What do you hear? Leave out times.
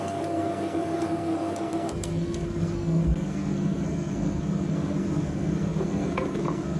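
Light metallic clicks and clinks of steel valve-train parts, such as rocker arms, being handled and fitted into a diesel engine's cylinder head, over a steady workshop hum.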